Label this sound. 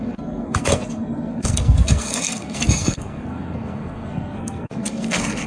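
charcoal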